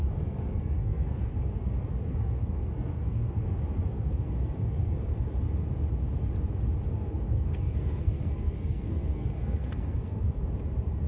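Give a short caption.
Truck engine and tyre noise heard inside the cab at road speed: a steady low rumble.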